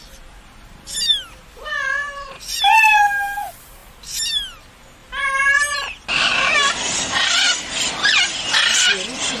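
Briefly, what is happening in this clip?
Cats meowing, about ten separate meows. The first four are long and drawn out.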